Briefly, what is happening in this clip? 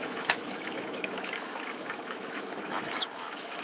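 Sea water sloshing and lapping against a boat's hull.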